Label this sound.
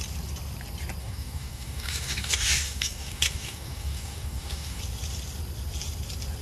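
rustling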